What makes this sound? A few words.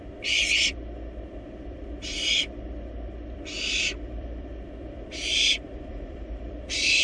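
barn owl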